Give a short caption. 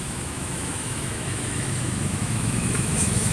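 Road traffic.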